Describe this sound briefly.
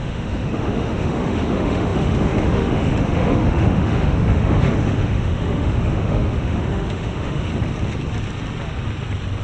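Wind buffeting the tiny built-in microphone of a pair of camera glasses while moving through the streets, a steady rushing noise.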